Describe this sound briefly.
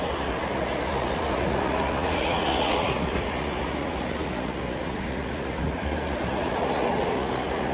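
Road traffic passing a street crossing: a steady rumble of vehicles.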